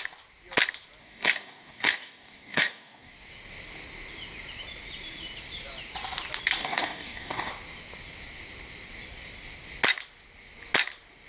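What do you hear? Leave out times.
Airsoft Glock 17 pistol firing single shots as sharp, loud cracks in three strings.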